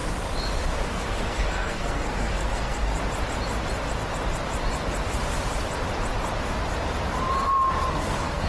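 Low, steady ambient rumble with a faint, rapid high ticking through most of it and a short, faint tone about seven seconds in.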